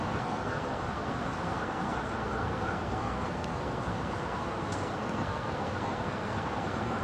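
A distant emergency-vehicle siren cycling in quick rising-and-falling yelps, about two to three a second and clearest in the first half, over steady traffic noise.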